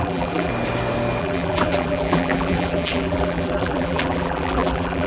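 A few short knocks as someone climbs the wooden ladder of a homemade loft bed, over a steady room hum.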